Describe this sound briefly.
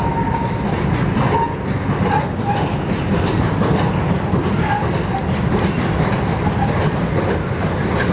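Train running out of sight.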